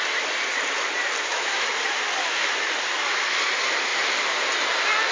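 Busy beach ambience: a steady wash of small waves on a pebble shore and the blended chatter of a large crowd of bathers, with faint distant shouts and calls here and there.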